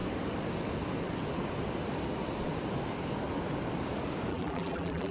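Steady rush of flowing stream water.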